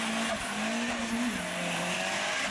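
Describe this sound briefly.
A car doing a burnout and drifting in circles: the engine is held at high revs with repeated brief dips while the tyres screech continuously.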